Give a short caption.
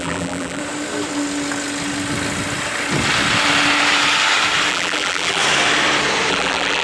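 Distant jet engines of a Boeing 777-200 airliner running on the ground at the runway end, a steady hum.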